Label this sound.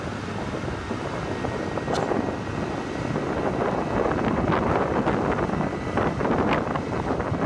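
wind noise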